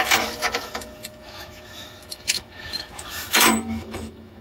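Loose steel bolts and nuts clinking against the floor of a steel tractor loader bucket as they are handled, with one louder, ringing metal clank about three and a half seconds in.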